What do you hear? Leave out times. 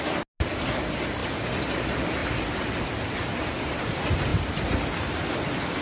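Typhoon wind and heavy rain: a loud, steady rushing noise that swells with the gusts.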